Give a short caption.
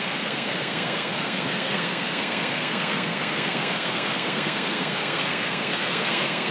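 Steady rush of churning whitewater from the Eisbach river's standing surf wave.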